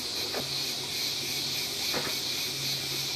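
A steady high-pitched hiss of outdoor background noise, with two faint clicks about half a second and one and a half seconds in.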